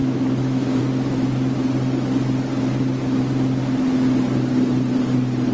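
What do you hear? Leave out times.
Marine engine running steadily under way at speed, with water and hull noise over it.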